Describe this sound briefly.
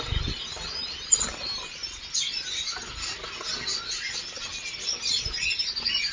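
A flock of Gouldian finches calling: many short, high chirps overlapping one another without pause.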